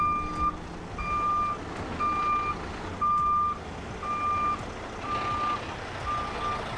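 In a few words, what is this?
backup alarm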